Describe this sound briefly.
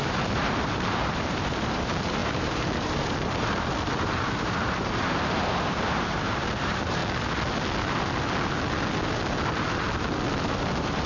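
Wind rushing over the microphone at riding speed, with a Kawasaki Ninja ZX-10R's inline-four engine running underneath.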